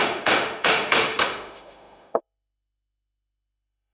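Hammer striking a steel nail punch five times, about three blows a second, driving out the pin that holds the clutch onto a Powakaddy golf trolley's axle. A short, lighter clink follows about two seconds in.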